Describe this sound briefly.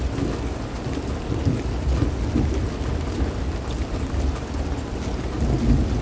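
Distant thunder rumbling in low, rolling swells over steady rain.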